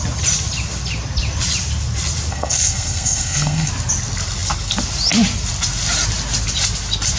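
Bare feet running over dry leaf litter, with scattered crackles and rustles, and one sharp, loud crack a little over two-thirds of the way through.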